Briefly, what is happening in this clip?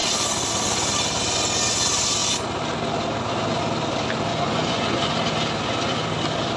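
Homemade circular saw bench, driven by an engine, ripping lamtoro (leucaena) wood.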